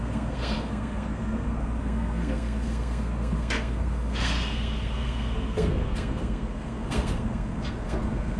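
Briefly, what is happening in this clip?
Inside the cab of a 1993 Mitsubishi 1000 Series suspended monorail car standing at a station, with a steady low hum from the car.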